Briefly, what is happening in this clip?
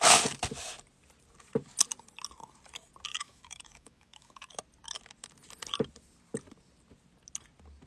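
A person biting and chewing something crunchy close to the microphone.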